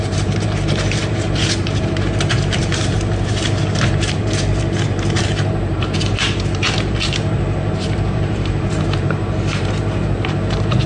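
Baking paper crinkling and rustling under hands that fold and pinch puff-pastry edges together to seal a galette. It comes as a scatter of small crackles and clicks, one sharper snap about six seconds in, over a steady low hum.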